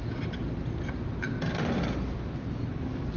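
Dough and its plastic wrapping handled on a stainless steel work table: a few light knocks and a short rustle about a second in, over a steady low room hum.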